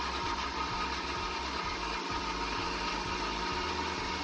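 Electric mixer grinder running steadily, grinding tomatoes, ginger and coriander into a paste in its jar.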